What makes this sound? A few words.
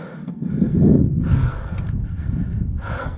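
breathing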